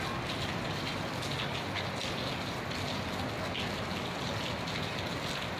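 Steady rain falling on wet paving and plants, a constant hiss dotted with many close drips ticking.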